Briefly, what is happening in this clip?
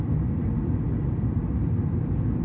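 Steady cabin roar of a Boeing 737 MAX 8 during descent, heard from a window seat beside the wing: its CFM LEAP-1B turbofan and the rush of air over the fuselage. Mostly a deep, even rumble with a faint steady tone above it.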